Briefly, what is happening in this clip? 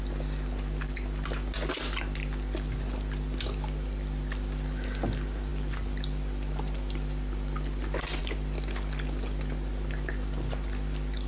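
Close-miked eating by hand, fufu and fish in soup.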